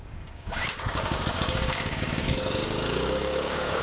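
Small portable generator's single-cylinder engine, fed on HHO (hydrogen-oxygen) gas, being pull-started: a sharp crack about a second in as it fires, then the engine runs steadily.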